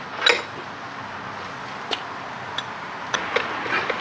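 Hand-tool work at a motorcycle's front wheel and brake caliper: one sharp knock about half a second in, then a few light scattered clicks and ticks over a steady background hiss.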